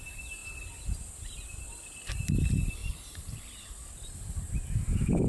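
Outdoor ambience of insects buzzing steadily at a high pitch, with a thin whistling call that comes and goes. Low muffled rumbles come twice, the louder near the end, and there is one sharp click about two seconds in.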